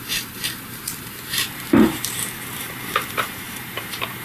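Single-edge razor blade scoring a label along the seam of a plastic VHS cassette shell: faint short scratching strokes, with one louder tap about two seconds in and a few small ticks near the end.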